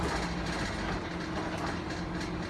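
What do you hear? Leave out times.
Scania OmniCity N230UD double-decker bus under way, heard from inside on the upper deck. Its diesel drivetrain drones steadily over road noise, with frequent rattles and knocks from the body and fittings.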